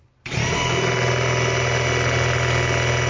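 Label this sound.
hand blender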